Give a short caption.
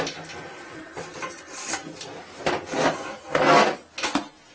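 Ribbed flexible hose rubbing and scraping against a porcelain toilet bowl as it is worked into the drain by gloved hands, in irregular bursts.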